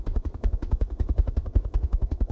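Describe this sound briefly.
Main rotor of a large military transport helicopter thudding rapidly and evenly as it hovers low.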